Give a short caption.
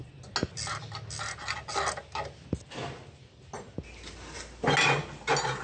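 Metal parts of a rusty drum brake clinking and knocking as they are handled and taken off the axle.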